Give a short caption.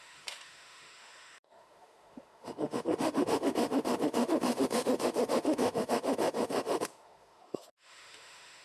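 Hand saw cutting through wood in five bouts of quick back-and-forth strokes with short pauses between.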